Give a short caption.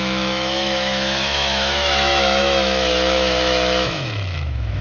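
A pulling pickup truck's engine runs at full throttle under heavy load as it drags the weight-transfer sled, its pitch wavering and edging upward.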